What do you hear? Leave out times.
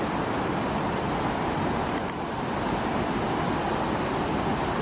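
Rushing water of a rocky forest creek, white water running over boulders in a steady, even rush.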